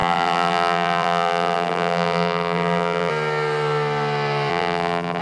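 ACA Cyclone 125 electromechanical outdoor warning siren sounding loudly, its tone sliding slowly and steadily down in pitch.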